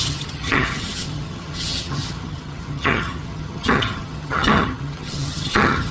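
A kitchen knife cutting carrots on a wooden chopping board: about five sharp, irregular knocks over a faint steady low hum.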